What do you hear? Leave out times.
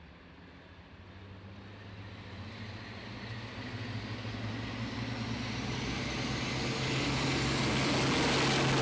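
Class 52 'Western' diesel-hydraulic locomotive D1015 Western Champion.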